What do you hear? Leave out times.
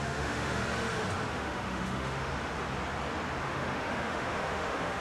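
Outdoor background noise: a steady low rumble of road traffic.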